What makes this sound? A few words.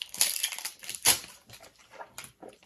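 card pack wrapper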